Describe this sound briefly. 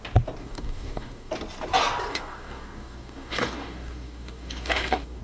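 Irregular knocks, clatters and creaks of a person climbing a ladder up into an attic, with the camera bumping and rubbing as it is handled.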